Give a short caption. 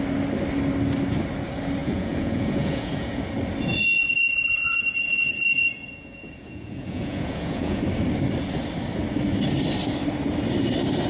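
Intermodal freight train of tank-container wagons rolling past.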